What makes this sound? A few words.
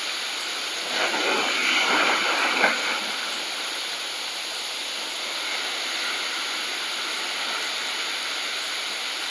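surf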